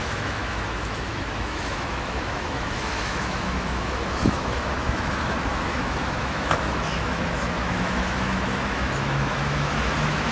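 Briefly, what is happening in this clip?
Steady road traffic noise.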